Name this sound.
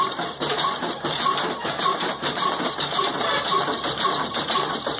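diesel engine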